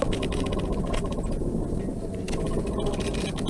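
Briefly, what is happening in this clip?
A thin metal carving instrument scraping and picking at a bar of soap: faint irregular scratches and small clicks over a steady low background hum.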